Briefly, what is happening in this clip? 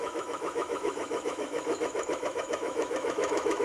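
Milling machine spindle running with a 9/16 drill bit lowered to bore out the hole in a motor plate: a steady machine sound with a fast, even pulsing and a steady whine.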